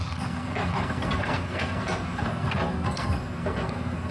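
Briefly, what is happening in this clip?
Excavator diesel engine running steadily.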